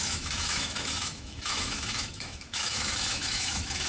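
The hand chain of a chain-operated grain bin jack, pulled by hand to lower the bin, rattling through its pulley in spurts with short pauses, over a steady low rumble.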